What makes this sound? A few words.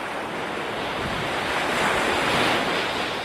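waves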